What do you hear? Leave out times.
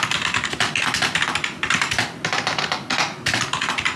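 Fast typing on a computer keyboard.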